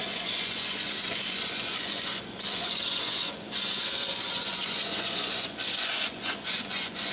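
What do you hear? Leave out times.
Aerosol oven cleaner spraying onto a cast iron pan: a steady hiss in long bursts with brief pauses.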